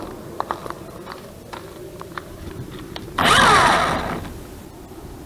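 The quadcopter's small electric motors whirring briefly about three seconds in, their pitch falling as they spin down. A few faint clicks come before.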